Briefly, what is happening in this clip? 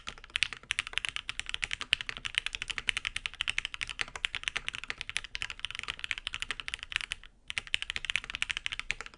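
Continuous fast typing on a Geon Works Frog TKL custom mechanical keyboard with lubed Gateron Ink Black linear switches on an FR4 half plate, GMK keycaps and no sound damping: a dense run of key clacks that breaks off briefly a few times.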